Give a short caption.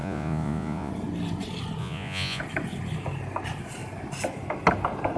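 A small 12-volt DC water pump hums low and steady while its thin stream from a spray wand washes a motorbike wheel.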